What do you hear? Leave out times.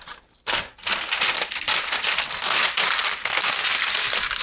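Brown masking paper crinkling and rustling as it is folded and pressed by hand into a cabinet drawer opening.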